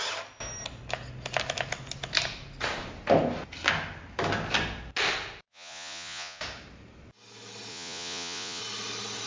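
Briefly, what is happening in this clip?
Woodworking tools working wood.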